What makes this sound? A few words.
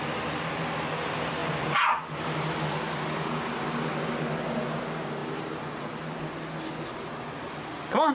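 dog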